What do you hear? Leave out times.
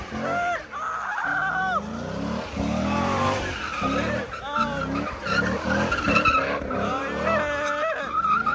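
A Corvette's LS3 V8 revs hard as its rear tyres spin and squeal through donuts.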